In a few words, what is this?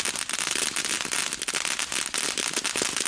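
firework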